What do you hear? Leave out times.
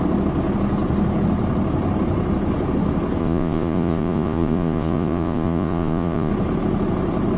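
Caterpillar C13 ACERT diesel engine of a 2009 NABI 416.15 transit bus running steadily as the bus travels.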